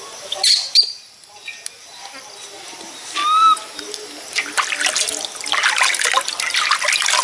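Water splashing and trickling in an aluminium basin as a baby monkey is washed by hand, becoming steady and busier about halfway through. Earlier come a few short high-pitched calls.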